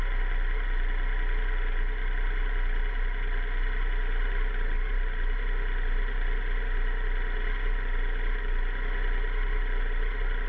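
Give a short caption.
Yamaha FJ-09's inline three-cylinder engine idling steadily, heard close up from the bike's own tail.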